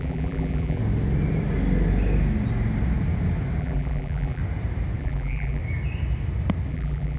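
Outdoor ambience: a steady low rumble with a few faint bird chirps, and a single sharp click near the end.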